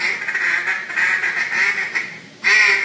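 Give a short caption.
Mallard duck call blown in a calling-contest routine.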